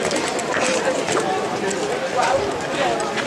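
Boots stamping and knocking in a police marching drill, irregular sharp footfalls with one loud knock about half a second in, over the chatter of a crowd.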